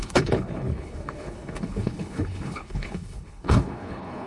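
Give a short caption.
Low steady rumble of a car's engine and road noise from inside the moving car.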